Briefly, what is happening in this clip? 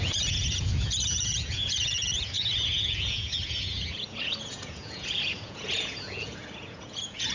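Budgerigars chirping.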